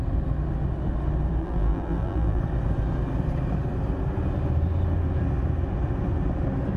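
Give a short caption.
Kobelco crawler excavator's diesel engine running steadily as it digs and lifts soil, a continuous low rumble, with a dump truck's diesel engine running close by.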